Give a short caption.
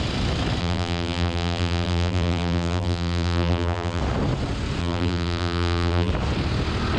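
Rental go-kart engine running at racing speed, heard onboard as a loud, steady rush of engine and wind noise.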